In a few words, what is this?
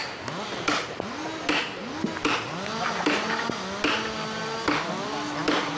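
hammering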